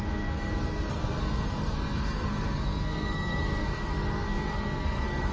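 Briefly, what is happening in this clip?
Steady engine and airflow noise inside the cockpit of an Airbus A310 in flight or on the takeoff run, with a constant high tone over a deep rumble.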